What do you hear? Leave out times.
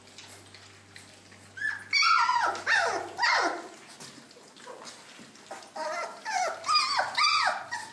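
Labrador puppies whimpering and squealing as they jostle at a shared food tray, in high-pitched clusters of cries with quiet gaps between.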